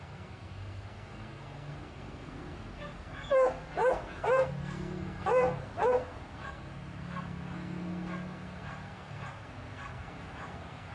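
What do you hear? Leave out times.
A dog barking.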